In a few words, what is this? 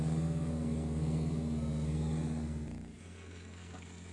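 vehicle engine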